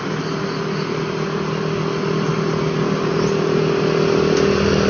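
Steady hum of a motor vehicle's engine, slowly growing louder. A short high rising whistle sounds about three and a half seconds in, and a sharp click near the end.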